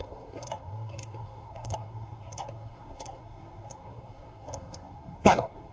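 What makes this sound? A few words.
ratchet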